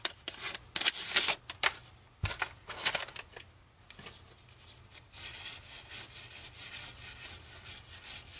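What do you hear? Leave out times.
Baseball cards being thumbed through by hand, a quick run of card-stock flicks and rubs.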